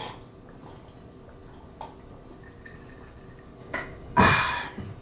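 A man drinking cold water from a glass, with soft gulping and swallowing clicks, then a loud breathy 'ahh' after the drink, about four seconds in.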